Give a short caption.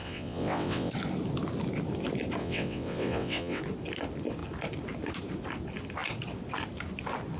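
Close-miked chewing of flaky cronut (croissant-doughnut) pastry, with a steady run of wet mouth clicks and light crunching.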